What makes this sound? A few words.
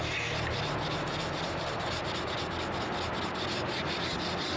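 sandpaper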